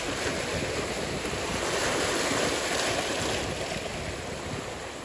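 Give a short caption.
Ocean surf washing steadily.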